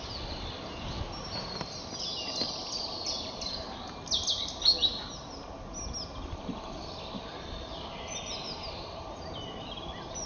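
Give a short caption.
Several woodland songbirds singing at once.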